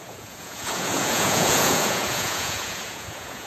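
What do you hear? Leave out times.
Small sea waves breaking and washing up a pebble beach.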